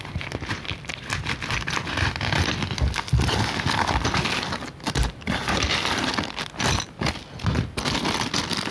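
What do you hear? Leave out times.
Clear plastic packaging bags crinkling and rustling as they are handled and pulled open, with many small clicks.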